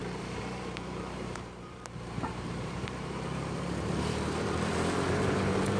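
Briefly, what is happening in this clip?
Motorbike engine running under way.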